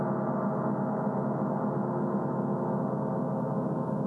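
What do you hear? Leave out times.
Large 60-inch symphonic gong sounding in an unbroken wash of deep, overlapping tones, strongest in its low hum, with no separate strokes standing out.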